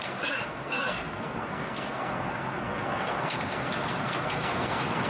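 Steady rushing noise inside the cabin of a high-speed train running at speed. Two brief pitched sounds come about half a second and a second in.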